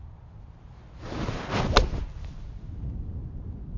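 Golf iron swung at a ball: a rising swish of the downswing, then one sharp crack as the clubface strikes the ball about two seconds in, fading away after. The crack is a clean strike.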